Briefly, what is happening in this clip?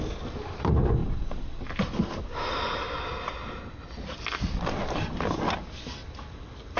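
A run of irregular thuds, knocks and scraping.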